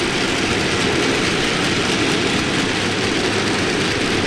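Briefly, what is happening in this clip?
OO gauge model freight train running, hauled by a Heljan Class 33 model diesel locomotive.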